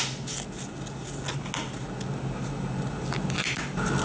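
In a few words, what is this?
plastic wrapper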